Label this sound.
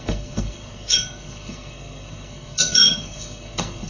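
dough patting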